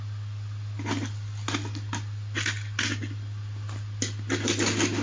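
Hornby model railway wagons set down and nudged along a wooden floor: scattered light clicks and knocks, thickening into a run of small rattling clicks near the end, over a steady low hum.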